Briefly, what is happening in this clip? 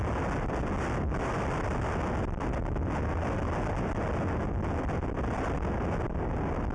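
Strong wind blowing across the microphone: a loud, unbroken rush of wind noise, heaviest in the low end.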